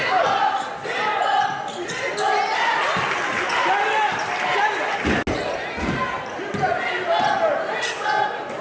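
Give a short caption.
Basketball bounces on a hardwood gym floor during live play, mixed with players' and spectators' voices calling out across the gym.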